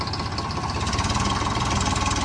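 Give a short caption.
Diesel tractor and backhoe engines idling low.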